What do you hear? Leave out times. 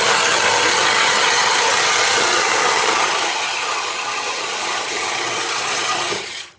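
Handheld electric power tool cutting through the car's stock steel exhaust pipe.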